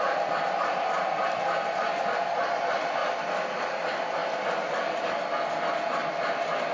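O scale model trains running on the layout: a steady whirr of wheels and motors on the track, with an even clicking of about three to four a second over it.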